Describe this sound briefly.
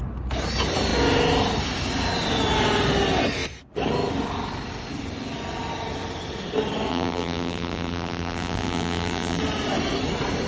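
Cordless drill spinning a 3-inch hole saw through the polyethylene wall of a vertical plastic water tank.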